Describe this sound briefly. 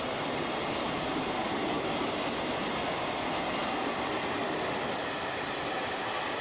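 EF210 electric locomotive hauling a long container freight train passing at speed: a loud, steady rumble and rattle of wagon wheels on the rails.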